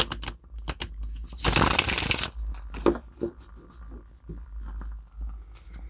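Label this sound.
playing cards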